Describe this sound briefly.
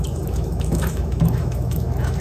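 A silicone spatula stirring a thick, creamy sauce in a skillet, making faint wet squishing and small clicks over a low steady hum.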